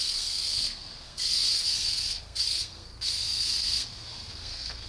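Aerosol can of cooking oil spraying in four short hissing bursts, each under about a second, with brief pauses between them.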